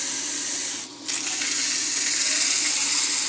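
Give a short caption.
Power drill mounted on a metal lathe's tool post drilling steel.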